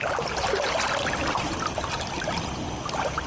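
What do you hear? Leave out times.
Footsteps and rustling of someone walking through brush.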